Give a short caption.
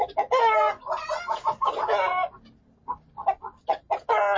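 Broody hen squawking repeatedly and loudly as she is dipped in a barrel of water to break her broodiness.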